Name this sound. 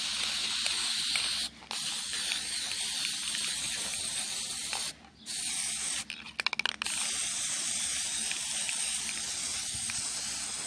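spray can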